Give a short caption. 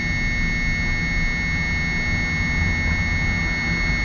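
Hankai Tramway streetcar running along the track.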